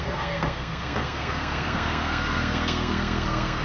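Steady low mechanical drone under market noise, with a few sharp knocks from a knife cutting fish on a board.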